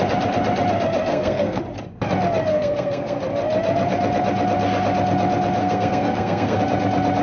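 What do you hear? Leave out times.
Electric domestic sewing machine sewing a long gathering stitch along a fabric edge.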